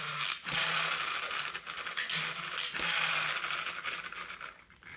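Spin-art toy's small motor whirring as it spins a paper card, with a rattling buzz and a few sharp knocks. The whir dies away near the end.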